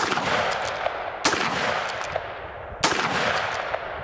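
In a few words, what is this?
revolver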